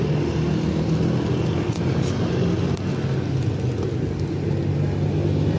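Steady drone of road traffic: vehicle engines running with a continuous low hum.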